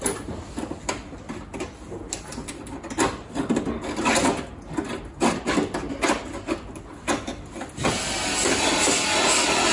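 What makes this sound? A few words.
sheet metal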